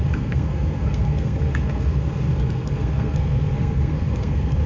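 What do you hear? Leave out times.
Spring-roll-wrapper parcel shallow-frying in oil in a frying pan: a steady sizzle with scattered small pops and crackles, over a low steady hum.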